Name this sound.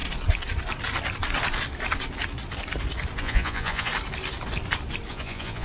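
dog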